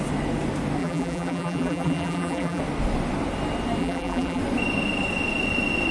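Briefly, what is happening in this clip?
Madrid Metro Line 6 train running on the rails, a steady rumble.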